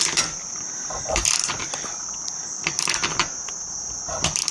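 Socket ratchet wrench clicking in four short runs of rapid ticks, about a second and a half apart, as a roof-rack mount bolt is snugged down. A steady high drone of crickets runs behind it.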